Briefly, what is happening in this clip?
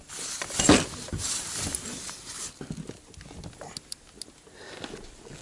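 Irregular splashing and knocking as a hooked pike thrashes at the surface beside an inflatable boat while the landing net is worked in the water, with a few sharp clicks along the way.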